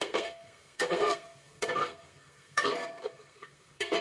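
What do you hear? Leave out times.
A flat steel spatula scraping and knocking against the inside of an aluminium pressure cooker while fried onions are lifted out of the hot oil.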